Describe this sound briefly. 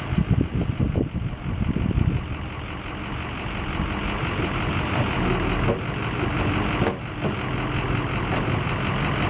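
The 2006 Ford F-450's 6.0-liter diesel V8 runs while its PTO-driven hydraulics raise the Vulcan wheel lift.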